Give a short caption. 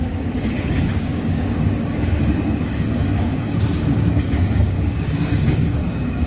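Norfolk Southern double-stack intermodal freight train rolling past: a steady, loud rumble of container cars on the rails, with occasional short clicks from the wheels.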